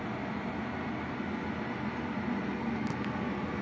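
Steady whirring rush with a low hum, like a motor or fan running, with a few faint light clicks about three seconds in.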